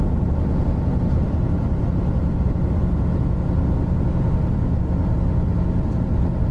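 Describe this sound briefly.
Isuzu Gala III coach's 12PE1 V12 diesel engine running steadily, its pitch holding nearly level throughout.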